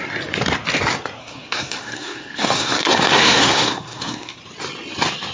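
Footsteps crunching through dry leaf litter and brushing against undergrowth: a string of separate crackles, with a longer, louder rustle about halfway through.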